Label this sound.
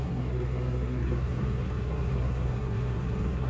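diesel engine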